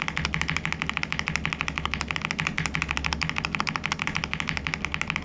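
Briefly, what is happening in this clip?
One linear mechanical keyboard switch being pressed and released rapidly over and over, making a fast, even stream of plastic clacks. The switch is first a Tecsee Carrot with a long-pole stem.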